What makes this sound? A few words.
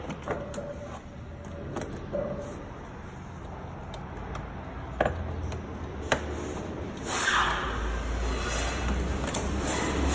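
power tool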